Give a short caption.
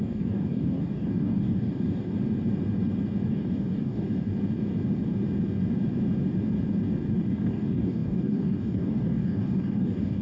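Steady, unchanging low rumble of a refuelling tanker aircraft in flight: engine and airflow noise heard inside the boom operator's pod.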